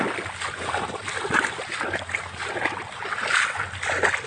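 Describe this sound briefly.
Legs wading through shin-deep water in a flooded rice field.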